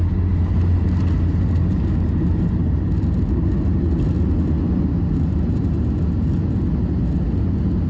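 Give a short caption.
Inside the cabin of a Boeing 737-900ER landing.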